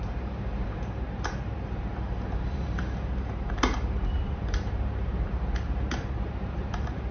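Scattered small clicks and taps of a screwdriver and wire against a plastic switch module's screw terminal as a wire is fastened in, the sharpest about three and a half seconds in.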